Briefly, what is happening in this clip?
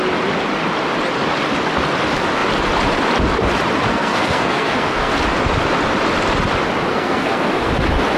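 Steady rushing whitewater of a river rapid.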